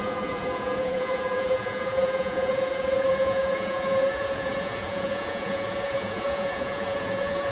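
EG4 solar inverters (a pair of 6000XPs and an 18kPV) running near full load: a steady, loud whining drone of cooling fans and electrical hum, its pitch creeping slightly higher.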